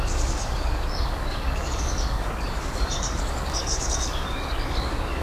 Berlin-Buch, derelict skater park - morning ambience, walking
Berlin Buch, walking over an derelict skater park.
(Sony PCM D50, DPA4060)